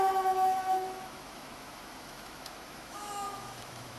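A woman's singing voice holds one long note that sinks slightly in pitch and ends about a second in. A shorter, fainter note follows near three seconds.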